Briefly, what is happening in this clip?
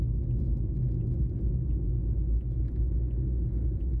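Steady low rumble of a car driving along a road, engine and road noise heard from inside the cabin.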